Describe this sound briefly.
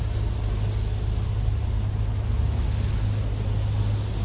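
Truck engine running steadily at low speed, heard from inside the cab.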